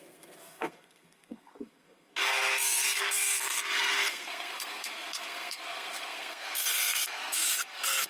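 A few light knocks of wood, then a drill press with a hole saw cutting into a wooden board, a steady motor tone under a rasping cutting noise. Near the end a cordless drill bores into a wooden disc in short stop-start bursts.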